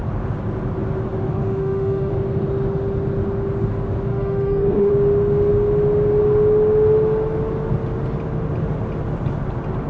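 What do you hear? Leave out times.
Car driving at motorway speed, heard from inside the cabin: steady road and engine noise.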